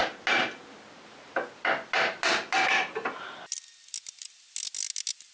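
Rubber mallet knocking a Polaris ATV's cast rear axle bearing carrier onto the swing arm: two blows, a pause of about a second, then six more at about three a second. After that come light, scattered clicks and rattles.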